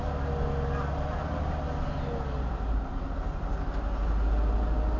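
Irisbus Iveco Citelis 18 articulated city bus standing with its diesel engine idling, a steady deep hum.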